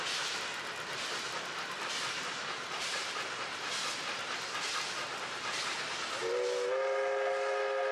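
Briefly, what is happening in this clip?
Steam locomotive working a train.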